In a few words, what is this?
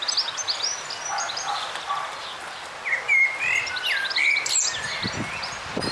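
songbird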